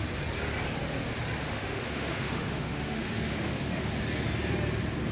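Steady low rumble of street traffic, with no single vehicle standing out.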